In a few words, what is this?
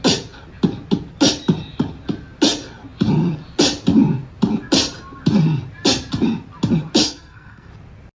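cat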